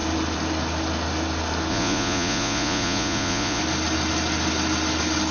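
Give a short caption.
Metal lathe switched on and running, its spindle spinning a four-jaw chuck held in the three-jaw chuck, with a steady motor hum and a high whine.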